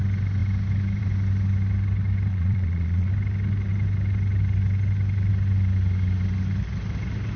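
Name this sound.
combine harvester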